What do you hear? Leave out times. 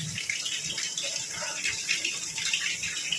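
Milk being poured from a pan into ceramic mugs over whipped coffee: a steady splashing, trickling pour with small crackling ticks.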